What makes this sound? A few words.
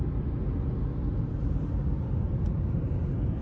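car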